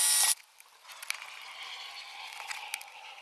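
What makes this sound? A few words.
drill press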